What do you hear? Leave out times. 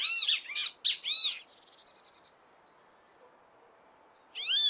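Great kiskadee calling.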